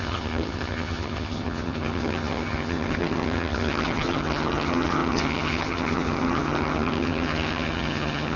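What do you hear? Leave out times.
E-mountain bike riding over a rough, rocky track: a continuous rumble and rattle of tyres and frame with many small knocks.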